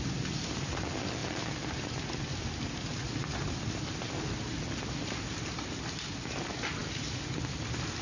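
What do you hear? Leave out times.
Heavy rain pouring steadily and drumming on an umbrella overhead, with a few sharper taps standing out.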